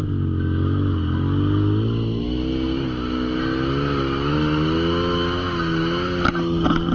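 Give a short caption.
Side-by-side UTV engine running as it drives a dirt trail, its pitch rising and falling as the throttle goes on and off.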